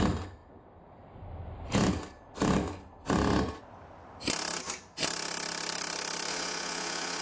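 Pneumatic air hammer driving a KC Tools Shock-It adapter socket against an oxygen sensor: a few short bursts of hammering, then a steady run of rapid blows over the last couple of seconds. The sensor does not come loose.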